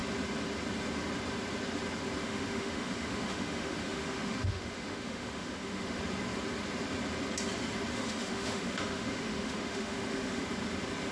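Steady, even hum of a fan or motor, with one dull thump about four seconds in and a few faint clicks later.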